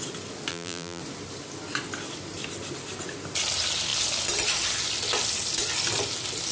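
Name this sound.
frying food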